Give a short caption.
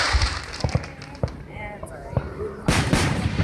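Aerial fireworks going off in quick succession.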